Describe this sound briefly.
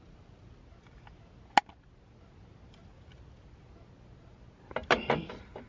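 Hands working with food and utensils: sharp clicks.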